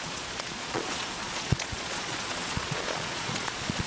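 Heavy hail falling: a steady dense hiss of hailstones, dotted with many separate sharp ticks of stones striking surfaces.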